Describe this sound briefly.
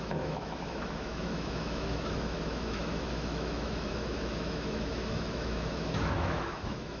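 Commercial dish room noise: a dish machine running steadily.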